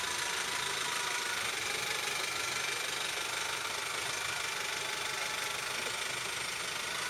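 2008 New Holland T5050 tractor's diesel engine running steadily as the tractor creeps along with its front loader raised.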